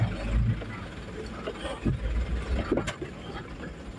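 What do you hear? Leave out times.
Truck engine running at low speed, heard from inside the cab, with knocks and rattles as the truck jolts over a rutted dirt road.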